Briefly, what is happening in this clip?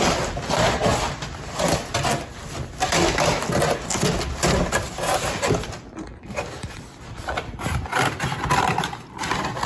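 A corrugated cardboard shipping box being forced open: scissors snipping, packing tape and cardboard flaps tearing, and the box knocking and scraping as it is shifted. The sound is a series of irregular rips, crackles and knocks.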